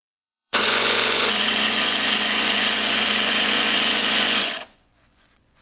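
Portable electric air compressor running steadily, inflating a flat bicycle inner tube. It starts abruptly about a second in and stops after about four seconds.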